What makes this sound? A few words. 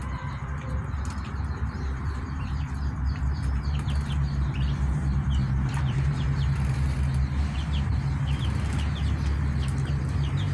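duckling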